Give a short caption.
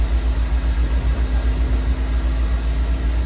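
Autosan Sancity M12LF city bus under way, heard from the driver's cab.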